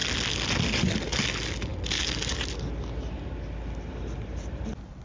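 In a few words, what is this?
bubble mailer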